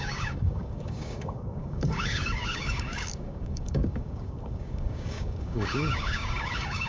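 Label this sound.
fishing reel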